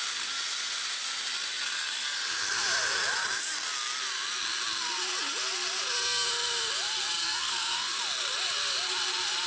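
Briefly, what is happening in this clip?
Die grinder with an aluminum cutter running continuously, cutting excess poured aluminum filler out of the exhaust port of a cast-iron big-block Chevy cylinder head. Its whine wavers up and down in pitch as the cutter works.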